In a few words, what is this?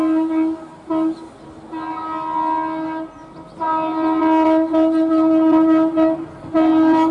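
train horn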